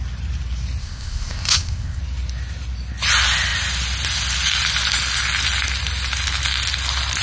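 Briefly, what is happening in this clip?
Spinach adai batter sizzling on a hot oiled pan over a wood fire.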